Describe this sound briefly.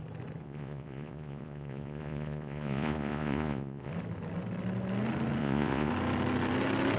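A car engine revving up.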